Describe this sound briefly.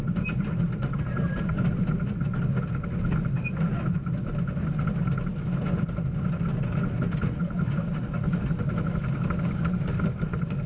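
A small steam locomotive running, heard close to its wheels and running gear: a loud, steady rumble of wheels on rail mixed with wind noise.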